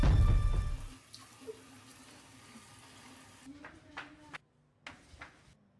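Water running and splashing, loud for about a second and then dropping to a low hiss. Near the end come a few footsteps on a hard floor.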